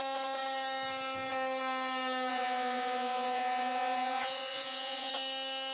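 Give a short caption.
Makita cordless oscillating multi-tool spinning up and cutting a notch out of a plastic fascia board.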